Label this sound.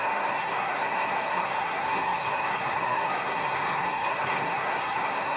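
hiss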